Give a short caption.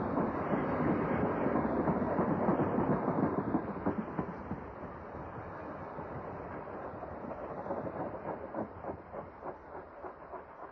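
Delaware & Hudson steam-hauled passenger train going by and drawing away.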